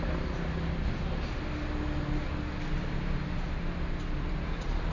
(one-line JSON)
{"title": "Sec, Yuanshan Rd., Yuanshan Township - walking on the Road", "date": "2014-07-22 12:35:00", "description": "walking on the Road, Traffic Sound, Various shops sound\nSony PCM D50+ Soundman OKM II", "latitude": "24.74", "longitude": "121.72", "altitude": "16", "timezone": "Asia/Taipei"}